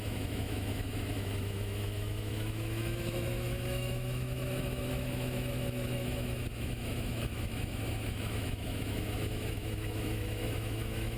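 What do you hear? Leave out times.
Suzuki 750 motorcycle engine running under way, its pitch rising and falling a few times as the rider accelerates and eases off.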